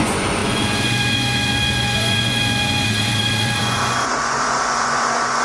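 Steady machinery hum with a high whine made of several held tones, from flight-line equipment around a large military transport. About four seconds in it gives way to a broader, steady rushing noise.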